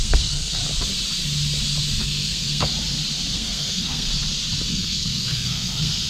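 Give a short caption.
Steady high-pitched hiss of a summer insect chorus in the forest, with a few faint clicks.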